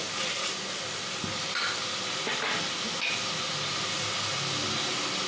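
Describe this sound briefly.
Metal ladle knocking and scraping against the inside of a pressure cooker while stirring prawn masala, over a faint steady sizzle of the masala frying.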